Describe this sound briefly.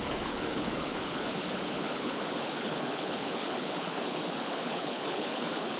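Steady rush of a shallow mountain stream running over rocks and small cascades.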